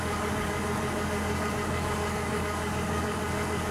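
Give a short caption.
Kubota DC70G combine harvester running steadily: a constant diesel drone with several steady whining tones from its driven machinery.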